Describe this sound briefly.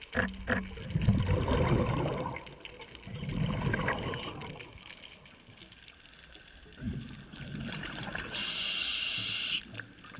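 Scuba regulator breathing underwater: two long rumbles of exhaled bubbles.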